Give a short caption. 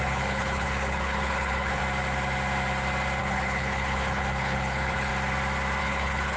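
Fishing boat's diesel engine running steadily at a constant speed, a low, even hum with no change in pitch.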